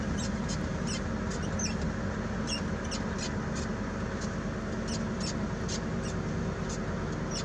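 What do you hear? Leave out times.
Heavy diesel engine running steadily.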